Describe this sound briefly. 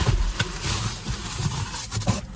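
Cardboard shipping box being handled and a plastic-wrapped item worked out of it: irregular scraping, rustling and small knocks.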